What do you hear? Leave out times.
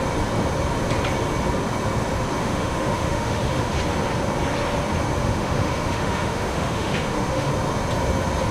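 Steady roar of a gas burner firing under a large biryani pot, with a few faint light taps as rice is shaken from a metal mesh strainer onto the layer below.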